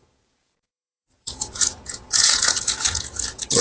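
Foil wrapper of a Topps Chrome trading-card pack crinkling and tearing open, starting about one and a half seconds in.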